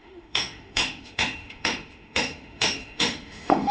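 A hand hammer striking a steel chisel into concrete and brick rubble, eight blows at about two a second. Each blow gives a short metallic ring, and the last one near the end is the loudest.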